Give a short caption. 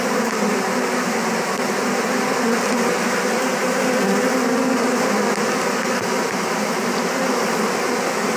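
Steady buzzing hum of a honey bee swarm massed at a hive entrance, the bees walking in to settle into their new home.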